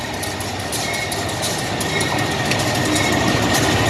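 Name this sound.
locomotive bell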